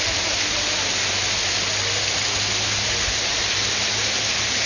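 Steady rushing hiss of waterfalls and a cascading mountain stream.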